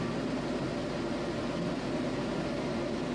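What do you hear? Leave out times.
Truck engine idling steadily, heard from inside the cab, with an even hum that does not change.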